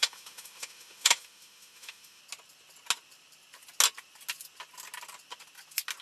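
Sharp knocks and clicks of wooden boards being handled and set down in a gluing jig, with lighter rapid clicking near the end as a one-handed bar clamp is squeezed tight on the glued panel.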